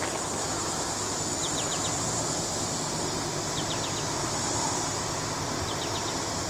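Summer insects buzzing in a steady high drone, with a repeated call of three or four quick falling chirps about every two seconds.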